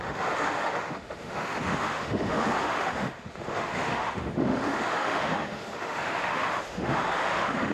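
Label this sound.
skis on snow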